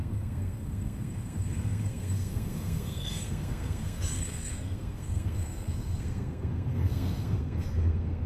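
Double-stack intermodal freight train rolling past: a steady low rumble of steel wheels on rail, with brief high-pitched wheel squeals about three and four seconds in and again near the end.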